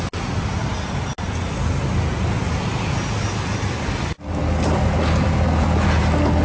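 Street traffic noise from cars and motorbikes running along a busy road, broken twice by a split-second dropout. About four seconds in it cuts off abruptly, and a steady low hum of an indoor room follows.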